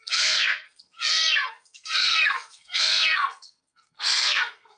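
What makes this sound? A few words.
kitten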